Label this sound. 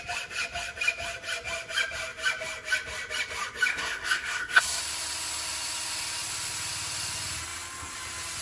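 spray can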